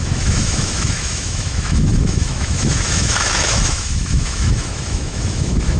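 Wind rumbling and buffeting on the microphone of a skier's worn camera during a fast run downhill, with the skis hissing over the snow; the hiss swells briefly about three and a half seconds in.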